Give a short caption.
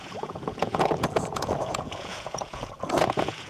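Water splashing and rushing against a sea kayak's hull on choppy ocean, with wind buffeting the microphone.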